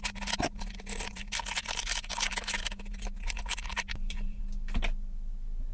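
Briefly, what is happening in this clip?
Metallized anti-static foil bags crinkling and crackling as they are handled and opened, in a quick run of small crackles.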